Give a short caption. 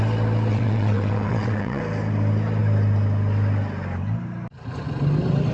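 Diesel engines of a crawler bulldozer and a dump truck running steadily.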